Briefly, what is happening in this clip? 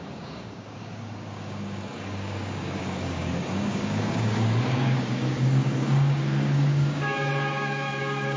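Turbocharged diesel of an International pulling tractor running hard under load.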